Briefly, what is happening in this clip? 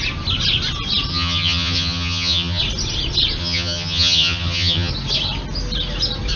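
Small songbirds chirping and twittering: many short, high chirps overlapping almost without pause, easing off briefly a couple of times.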